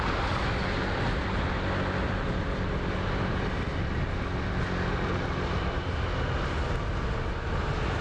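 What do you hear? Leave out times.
Steady rush of wind on the microphone of a scooter moving at road speed, over the steady drone of its engine and tyres.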